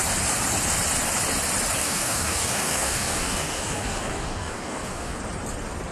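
Meltwater rushing through a breach in an earthen dam, a steady rush of water that fades over the last couple of seconds. The sound is the sign that the dam has been washed out and the lakes behind it are draining.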